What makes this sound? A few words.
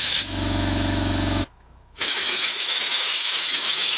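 spray gun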